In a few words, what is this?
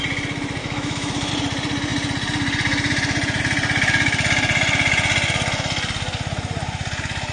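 engine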